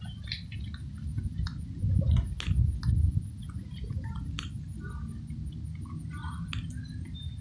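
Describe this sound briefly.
Outdoor ambience: a steady low rumble with scattered short bird chirps.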